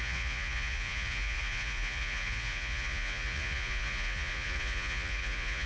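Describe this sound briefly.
Snowmobile running along a snow trail at steady cruising speed, its engine note drifting slightly up and down. Under it is a heavy, uneven low rumble of wind on the microphone.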